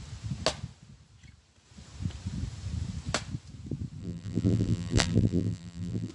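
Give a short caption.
Wood being chopped.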